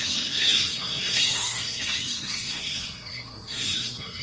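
Forest ambience: birds chirping over a steady, high insect drone.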